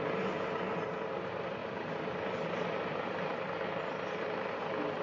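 Rescue helicopter hovering low over a river, with steady turbine and rotor noise. Its rotor downwash is whipping up spray on the water below.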